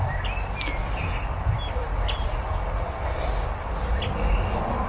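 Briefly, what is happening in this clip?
Wild songbirds chirping and calling in short scattered notes, over a steady low background noise.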